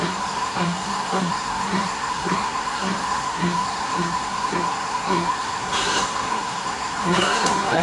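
Fujifilm DX100 inkjet photo printer running as it outputs a print: a steady hum and high whine with soft pulses repeating a little under twice a second, and a short sharp rasp about six seconds in as the print comes out.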